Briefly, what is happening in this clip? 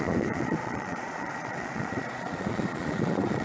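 Steady mechanical roar of a grain dryer's fans, with a tipper truck's engine running as the truck pulls away.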